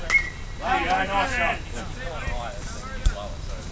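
Voices calling out, with a click near the start and a single sharp knock about three seconds in.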